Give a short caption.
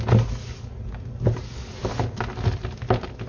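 Hands squeezing and crumbling clumps of a powdered homemade cleaning mix in a sink.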